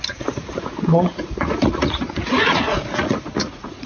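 A short, loud burst of noise right at the start, then rustling and small clicks as a fabric backpack is handled and opened.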